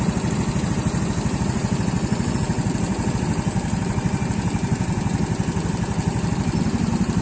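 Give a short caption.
A motorcycle engine running steadily close to the microphone, a dense low rumble of firing pulses that starts suddenly and holds an even level.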